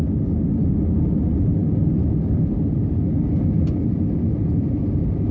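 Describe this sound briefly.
Airbus A321 cabin noise heard from inside the passenger cabin during the climb after takeoff: the jet engines and the airflow make a loud, steady, low rumble.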